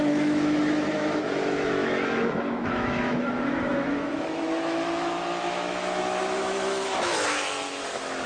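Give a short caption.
Opel Commodore B race car's straight-six engine at full throttle on a hillclimb, climbing in pitch and dropping back at each gear change.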